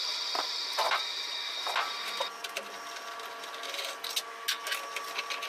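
Scattered light clicks and knocks of hand work on motorcycle handlebar parts, with a cluster of quicker clicks a little past the middle, over a faint steady high tone.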